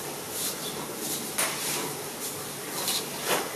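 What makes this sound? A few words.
hair scratching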